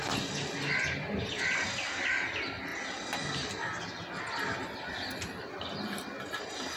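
Crows cawing, a string of short calls about a second apart.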